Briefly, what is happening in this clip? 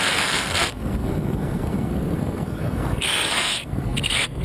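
Strong wind buffeting the microphone of a camera mounted outside a fast-moving Jeep Wrangler JK, over a low rumble of the vehicle running on a gravel track.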